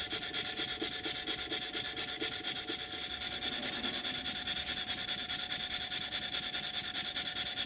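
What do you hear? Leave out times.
Stuart Models 10V model steam engine running steadily on compressed air, with its valve timing freshly set. It makes an even, rapid train of hissing exhaust puffs.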